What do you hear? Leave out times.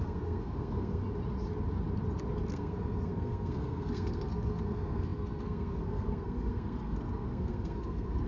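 Cabin sound of a Boeing 737 MAX 8 on the ground, its CFM LEAP-1B engines running at low taxi power: a steady hum with a couple of engine tones over a low rumble.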